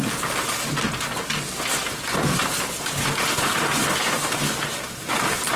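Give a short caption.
Five-week-old Dogo Argentino puppies shuffling about in shredded paper bedding, with irregular rustling and scrabbling and now and then a soft puppy grunt or whine.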